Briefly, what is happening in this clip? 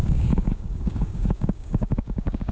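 Tandem bike rolling over a gravel and dirt path.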